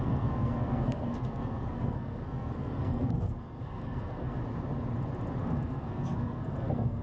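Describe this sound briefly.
Steady road and engine rumble of a car driving at speed, heard from inside the cabin.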